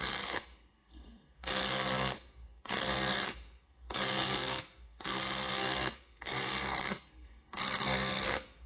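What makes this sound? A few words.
welding arc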